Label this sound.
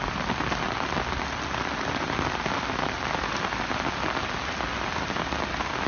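rain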